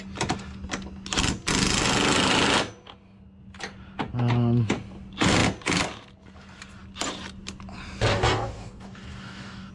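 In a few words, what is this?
impact wrench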